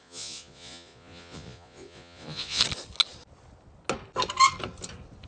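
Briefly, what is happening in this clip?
Black metal mesh-step ladder of a truck camper clanking and rattling as it is handled and set against the door sill, with a run of knocks and metallic rattles.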